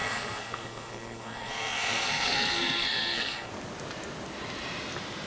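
Python (Python molurus) hissing as it breathes out: a fainter hiss fades in the first second, then a stronger airy hiss lasts about two seconds.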